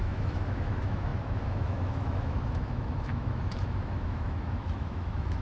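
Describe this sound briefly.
Steady low motor-vehicle engine hum, with a few faint ticks over it.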